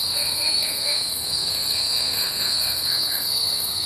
Woody House, 埔里鎮桃米里 - Cicada and frog sounds
Frogs chirping, Cicada sounds
Zoom H2n MS+XY